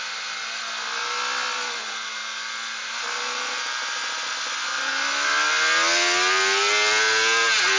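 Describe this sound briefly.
Suzuki GSX-R 750 K8's inline-four engine heard onboard at speed, its pitch steady.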